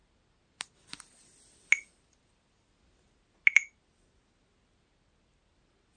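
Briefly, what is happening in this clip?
Short sharp clicks from a Samsung Galaxy S Mesmerize smartphone being handled and its touchscreen tapped.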